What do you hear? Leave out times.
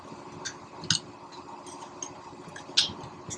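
Flat screwdriver prying apart the housing halves of a Bosch alternator: scattered sharp metal clicks and scrapes.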